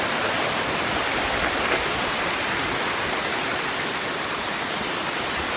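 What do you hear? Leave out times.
Spring-fed creek rushing steadily over shallow rock steps and a small waterfall.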